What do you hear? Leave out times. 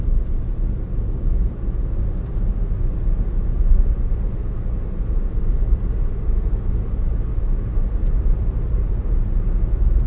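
Steady low rumble of a car's engine and tyre noise, heard from inside the cabin through a dashcam's microphone while driving at country-road speed.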